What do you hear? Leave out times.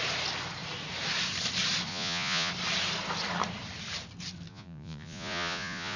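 Hands crumbling and squeezing cement in a tub of muddy water, making a dense run of small crackles and crunches.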